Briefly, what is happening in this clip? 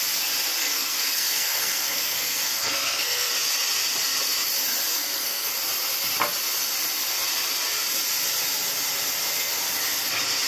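Band saw running and cutting through a thick wooden block: a steady, hissing saw noise, with a few sharp clicks scattered through.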